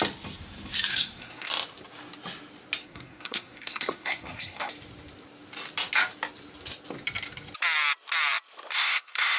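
Lug nuts being threaded onto the wheel studs by hand, with small scattered metal clicks and taps. About seven and a half seconds in, a pneumatic impact wrench starts hammering in short, rapid bursts as the lug nuts are run down.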